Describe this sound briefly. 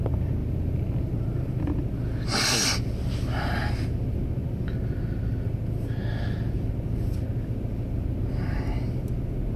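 Steady low vehicle-engine hum at idle.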